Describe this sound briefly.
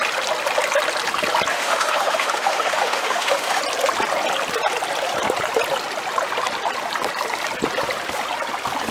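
Small creek running.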